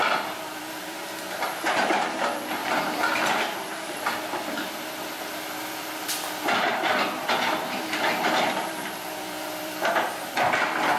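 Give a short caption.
Komatsu PC160LC hydraulic excavator working: the diesel engine and hydraulics run with a steady hum and whine, while the bucket scrapes and pushes soil, giving irregular crunching and knocking throughout.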